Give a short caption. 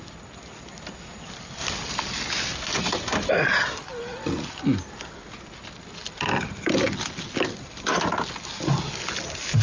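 Scattered short knocks and clicks, a dozen or so at uneven intervals.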